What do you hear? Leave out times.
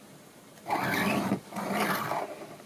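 A metal-tipped scoring stylus drawn along a steel rule across cardstock, scoring a diagonal fold line.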